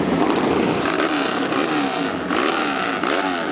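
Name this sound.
motorcycle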